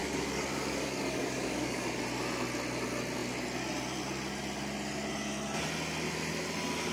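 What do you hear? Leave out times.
Diesel engine of an earthmoving machine running steadily.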